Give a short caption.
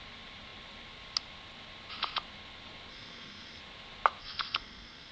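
About eight short, sharp computer clicks, some in quick pairs.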